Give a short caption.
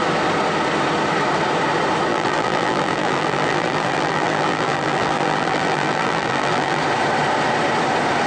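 Several MLW diesel locomotives, led by an MX627, running steadily as they pull a loaded freight train slowly forward: a continuous diesel engine sound that holds level throughout.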